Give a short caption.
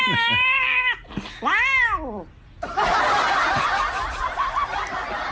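A cat meowing while eating a lickable treat from a tube: a long wavering meow.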